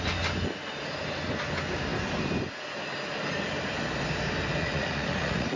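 Passenger cars of the Canadian Pacific Holiday Train rolling past close by: a steady rumble and clatter of steel wheels on the rails. The deep rumble dips a few times as the cars go by.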